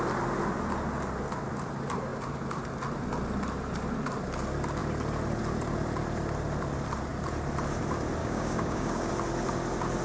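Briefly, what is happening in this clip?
Hooves of two trotting harness horses clip-clopping on a tarmac road as they pull sulkies, over the steady hum of car engines following close behind.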